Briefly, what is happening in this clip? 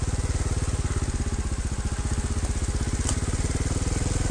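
Trials motorcycle engine running at low revs, its pitch rising and falling slowly with the throttle, with the crunch of tyres over leaf litter and twigs.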